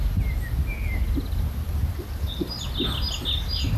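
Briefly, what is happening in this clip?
Small wild birds chirping and twittering on and off over a steady low rumble.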